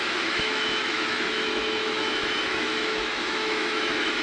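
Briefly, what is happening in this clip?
Hair dryer blowing steadily with a vacuum cleaner running underneath: an even rush of air over a constant motor hum and a faint high whine, unchanging throughout.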